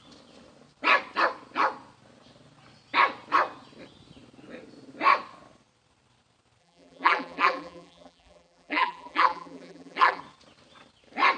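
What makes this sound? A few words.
dog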